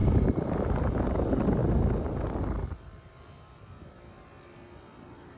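2020 Trane XR air conditioner condenser with an LG scroll compressor running, pretty quiet; for about three seconds the fan's air rushes loudly up through the top grille, then the sound drops suddenly to a steady, quieter running hum.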